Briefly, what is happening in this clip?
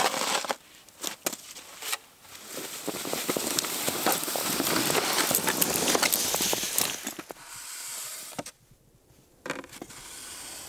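Snow shovel scraping and pushing through fresh snow.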